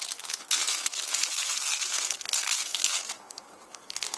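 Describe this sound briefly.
Thin plastic wrapper of a packaged pastry crinkling loudly as it is opened by hand.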